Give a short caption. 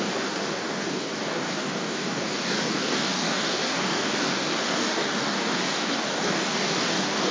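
Gulf of Mexico surf washing in over shoreline rocks: a steady rushing hiss of breaking waves that swells gently now and then.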